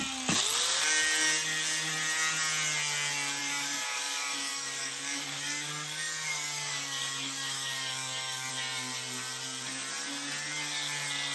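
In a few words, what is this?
angle grinder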